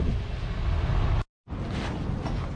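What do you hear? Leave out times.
Wind buffeting the microphone outdoors as a low rumbling hiss.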